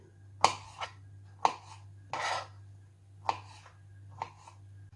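Kitchen knife cutting grapefruit segments into small cubes on a plastic cutting board: several sharp, irregular taps of the blade on the board, with one longer scrape about two and a half seconds in.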